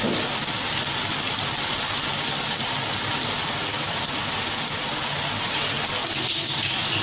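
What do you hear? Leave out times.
Unniyappam batter frying in coconut oil in a non-stick unniyappam pan on low heat: a steady sizzle, with a few brief louder spits of oil now and then.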